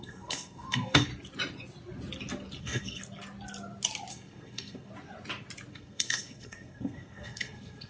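Prawn shells being peeled by hand, with scattered small cracks and clicks, the sharpest about a second in, mixed with mouth sounds of chewing.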